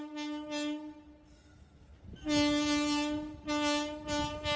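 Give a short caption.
Passenger coaches of the Deccan Queen rolling past close by, their wheels clicking over rail joints.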